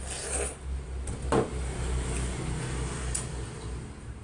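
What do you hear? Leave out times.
Close-up sounds of a person eating watermelon: soft wet chewing and mouth sounds with three sharp clicks.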